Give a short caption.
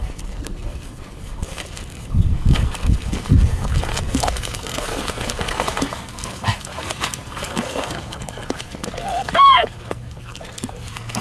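Water sloshing and splashing as Labrador puppies paddle and swim through a shallow pond.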